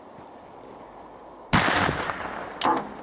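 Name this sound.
explosion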